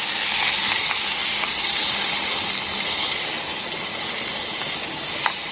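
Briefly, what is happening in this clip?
Sliced meat hitting hot oil in a camping pot on a gas canister stove.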